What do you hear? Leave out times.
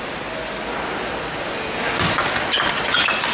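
Table tennis rally.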